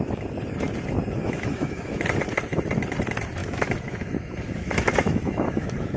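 Bicycle clattering and rattling as it rides over a bumpy, potholed lane, with steady tyre noise and many small knocks, a heavier cluster of jolts about five seconds in.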